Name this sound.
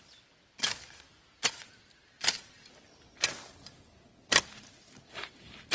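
sickle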